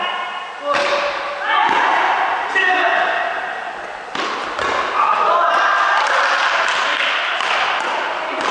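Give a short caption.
Badminton doubles rally on a wooden sports-hall floor: sharp racket hits on the shuttlecock and thuds of footsteps, scattered irregularly, over continuous chatter of voices in the hall.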